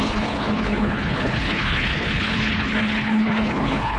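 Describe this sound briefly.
Pickup truck doing a burnout: its engine held at high revs with the pitch stepping up and down, and its rear tyres squealing as they spin on the pavement.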